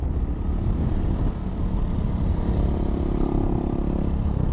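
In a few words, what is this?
motorcycle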